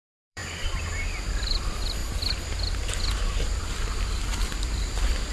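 Outdoor countryside ambience that cuts in abruptly after a moment of silence, with a brief louder sound at the start. A steady high insect drone runs under a bird giving four short chirps in quick succession, over a low steady rumble.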